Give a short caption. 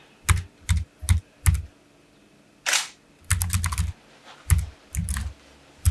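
Typing: irregular keystroke clicks, many with a dull thud under them, coming in uneven bursts of a few at a time.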